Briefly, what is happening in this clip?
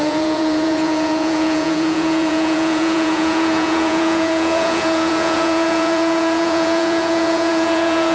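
Cessna 152's four-cylinder Lycoming piston engine and propeller heard from inside the cabin.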